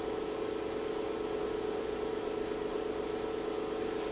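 Steady electrical and mechanical hum with a whir from the running 2500-watt ZVS induction heater rig, holding one pitch throughout.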